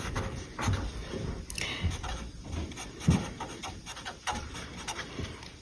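Pen drawing curved lines on paper: faint scratching strokes with a few light ticks.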